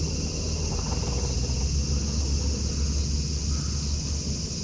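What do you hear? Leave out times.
Outdoor ambience: a steady low rumble under a steady high hiss.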